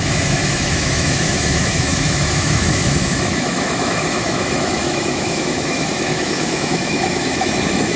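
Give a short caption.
Steady high-pitched jet turbine whine over a broad rushing noise.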